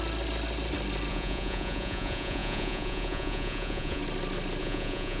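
Maruti car engine idling steadily with the gearbox removed, its bare flywheel spinning; the engine is run to check the newly fitted rear main oil seal for leaks.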